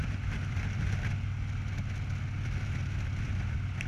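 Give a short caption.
Cruiser motorcycle engine running steadily at highway cruising speed, a constant low drone, with wind rushing over the microphone.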